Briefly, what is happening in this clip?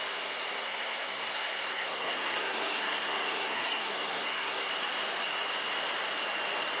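Stainless-steel gherkin processing line running.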